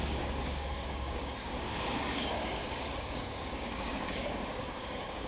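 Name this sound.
passenger train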